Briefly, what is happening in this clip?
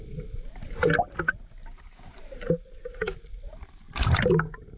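Muffled water sound from a camera in the water: gurgling and sloshing.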